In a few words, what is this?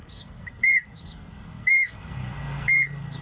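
whistle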